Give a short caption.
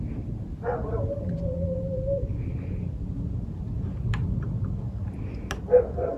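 Mostly quiet room tone while a Helicoil thread insert is wound in by hand with its insertion tool, with a few faint scattered clicks.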